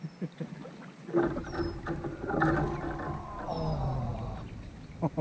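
A man's wordless excited vocalizing: a long drawn-out cry that slides down in pitch, then, near the end, a quick falling run of laughter.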